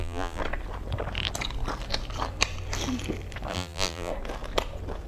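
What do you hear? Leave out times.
Chewing and crunching of a pan-fried chive box, its crisp fried crust crackling in quick, irregular snaps as it is bitten and chewed.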